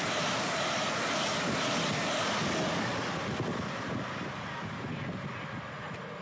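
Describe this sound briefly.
Train passing at speed.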